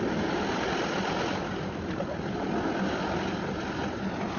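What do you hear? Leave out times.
Sea wash and wind on the microphone.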